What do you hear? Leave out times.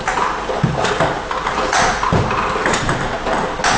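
Table tennis practice against backspin balls from a ball-feeding machine: a steady rhythm of sharp plastic ball clicks as balls bounce on the table and are struck with a racket faced with Nittaku Kyohyo Pro 3 Turbo Blue rubber.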